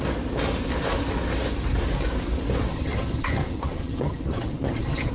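Wooden spatula stirring a thick onion-tomato masala with spice powders in an aluminium pressure cooker, with irregular scrapes and knocks against the pot over the sizzle of frying in oil.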